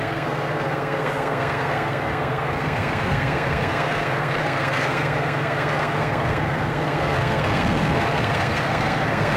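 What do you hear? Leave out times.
Combine harvester running while it harvests grain.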